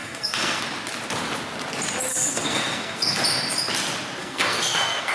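Basketball game play: the ball bouncing on the court and several short, high-pitched sneaker squeaks over a steady din.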